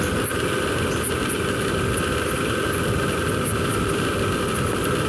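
Yamaha NMAX 155 scooter's single-cylinder engine running steadily while riding, with an even low rumble and a faint steady whine.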